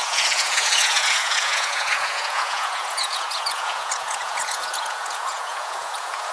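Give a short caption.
A spade scraping and knocking in loose soil and snow, with scattered short clicks and knocks.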